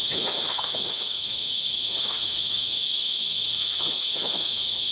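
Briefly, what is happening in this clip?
A dense, continuous cicada chorus, a steady high-pitched drone that dominates throughout.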